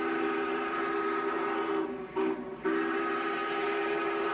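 Southern Pacific steam locomotive's chime whistle blowing, a chord of several steady notes: a long blast that stops about two seconds in, a brief toot, then another long blast from about three seconds in.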